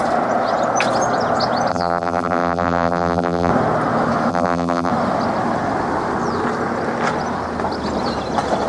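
Steady outdoor rushing noise with birds chirping now and then, and a few sharp clicks.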